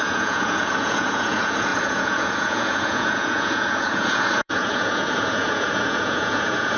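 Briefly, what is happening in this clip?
Gas torch burner running steadily, a continuous rushing flame with a steady high whine, heating the anvil face before it is quenched to harden it.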